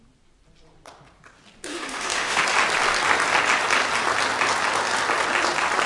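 Audience applauding: a quiet moment, then dense, steady clapping from many hands that starts about two seconds in.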